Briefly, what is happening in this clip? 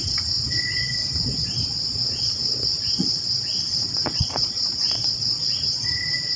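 Crickets chirping steadily in a fast pulsing trill, with a few faint sharp clicks.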